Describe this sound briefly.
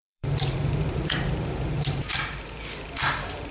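Glossy gold slime being poked and pressed with a finger, making sharp pops and clicks.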